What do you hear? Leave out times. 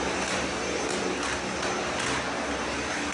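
Vacuum cleaner running steadily with a thin high whine as its floor nozzle is pushed over tiled floor and stair treads, with frequent sharp clicks and knocks over the steady suction noise.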